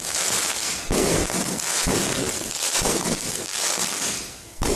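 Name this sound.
fireworks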